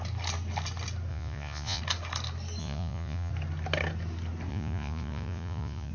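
Husky eating chopped sausage from a stainless steel bowl: chewing and crunching with irregular sharp clicks, most of them in the first half.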